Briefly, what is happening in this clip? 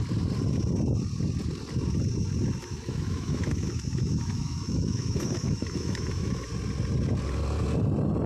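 Motorcycle running along a dirt road, a rough rumbling mix of engine and road noise.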